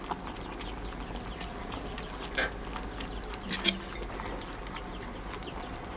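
Several kittens lapping milk from a metal bowl: a steady scatter of small, wet ticks, with two brief louder sounds about two and a half and three and a half seconds in, the second the loudest.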